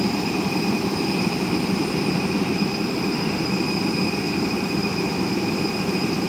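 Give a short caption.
Steady jet-aircraft turbine whine, a high steady whistle over a dense rumble.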